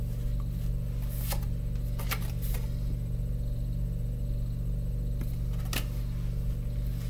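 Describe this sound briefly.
Steady low hum with a few brief soft ticks and rustles, about four in all, from tarot cards being handled.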